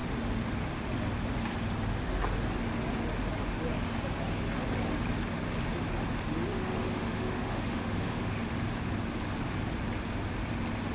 ULICA VITA KRAIGHERJA, Maribor, Slovenia - corners for one minute
one minute for this corner: ULICA VITA KRAIGHERJA 3